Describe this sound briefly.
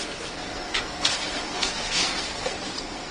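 Pages of a large hardback book being turned by hand: a few faint paper swishes and rustles.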